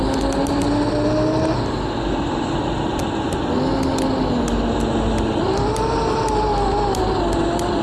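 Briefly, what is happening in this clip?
Mercedes-Benz OC500LE city bus on the move, heard from on board: a whine from the drivetrain that rises as the bus gathers speed and drops abruptly several times at gear changes, over a steady engine and road rumble, with light rattling ticks.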